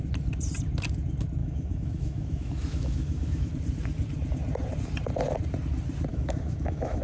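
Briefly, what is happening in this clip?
A steady low engine rumble.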